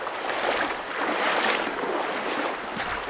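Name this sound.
wading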